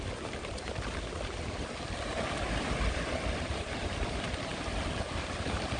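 Steady rain, an even hiss over a low rumble.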